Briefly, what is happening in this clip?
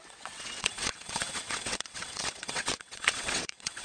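Handling noise from hand work at a baseboard.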